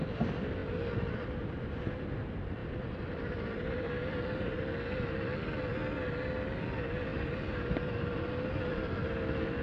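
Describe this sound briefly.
Small RC crawler's electric motor and drivetrain whining steadily, the pitch wavering slightly with the throttle as it creeps along.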